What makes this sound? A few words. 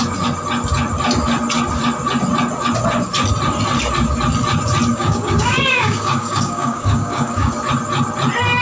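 cat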